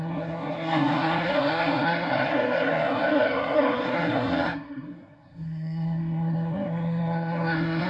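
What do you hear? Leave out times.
Loud steam whistles sounding several notes at once in two long, steady blasts.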